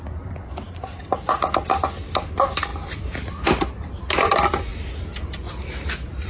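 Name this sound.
tool handling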